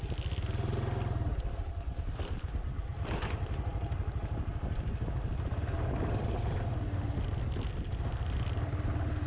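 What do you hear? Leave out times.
Small motor scooter's engine running as it is ridden over a rough dirt track, its low drone easing off and picking up again with the throttle, with frequent knocks and rattles from the bumps.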